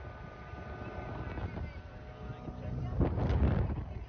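Motorboat running at speed: a steady engine hum over rushing water, with wind buffeting the microphone, growing louder and rougher near the end.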